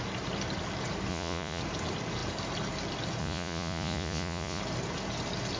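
Neyyappam, a sweet rice-batter fritter, deep-frying in hot oil, with a steady sizzle and bubbling and fine crackles.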